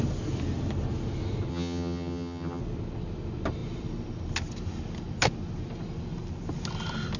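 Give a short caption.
Long intermodal freight train rolling past, heard from inside a car with a steady low hum and scattered rain ticks on the car.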